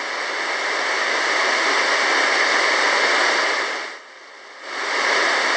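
A steady rushing noise with no distinct tone, starting abruptly. It dips away briefly a little past three and a half seconds in, then comes back.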